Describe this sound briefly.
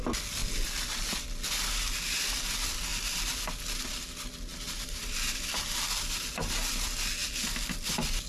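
A thin plastic food bag crinkles and rustles as it is handled and filled with rice and water, with water pouring into it and small clicks and taps.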